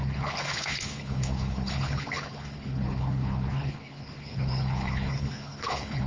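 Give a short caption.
Shallow muddy water splashing and trickling in irregular bursts as hands work in it, over a low hum that comes and goes.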